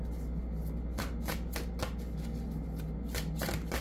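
A tarot deck being shuffled by hand, the cards rustling in short strokes: a few spaced ones about a second in, then a quicker cluster near the end.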